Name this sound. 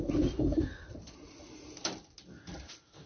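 dove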